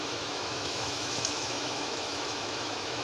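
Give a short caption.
Cornflour-coated potato sticks deep-frying in hot oil in a steel kadai: a steady sizzle that grows brighter as more sticks are dropped in, with a couple of light clicks.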